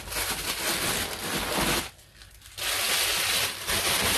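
Crinkling and rustling of white packing material being pulled out of a shipping box, in two spells with a short pause about two seconds in.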